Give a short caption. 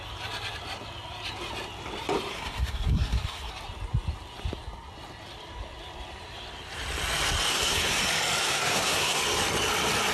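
Electric motors and geared drivetrains of radio-controlled scale rock crawlers whirring as they climb over rock.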